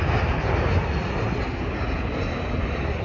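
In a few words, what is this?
jet airliner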